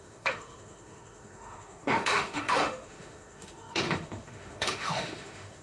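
Steel cooking utensils clanking against a steel kadai as arrowroot slurry is tipped from a steel bowl into the gravy and a spatula works the pan: a light click, then a handful of sharp metal strikes spread over several seconds, the last ringing briefly.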